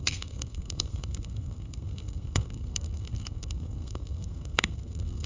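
Wood fire burning: a steady low rumble of flame with scattered sharp crackles and pops at irregular intervals, a few of them louder than the rest.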